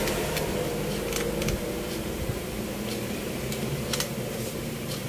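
Light scattered clicks and taps of multimeter probes and a circuit board being handled on a workbench, a few sharp ticks spread over several seconds. A low rumble fades out at the start.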